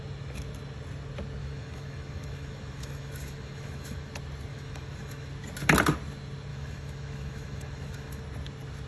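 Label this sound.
3D printer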